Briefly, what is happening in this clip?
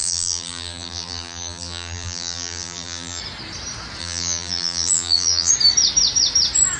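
Several songbirds singing, with short phrases of fast repeated high notes coming again and again.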